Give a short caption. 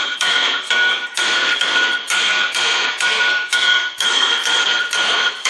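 Big hammer striking a Honda Civic's brake rotor on its hub to knock it loose.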